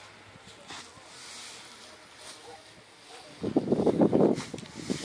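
Straw rustling faintly as it is pitched with a pitchfork, then wind buffeting the microphone in a loud low gust a little under four seconds in, with smaller gusts just after.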